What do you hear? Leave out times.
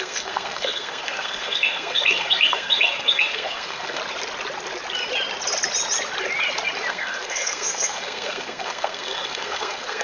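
Birds chirping in short scattered phrases over the steady rush of running water, as from a stream. The loudest chirps come in a few quick runs.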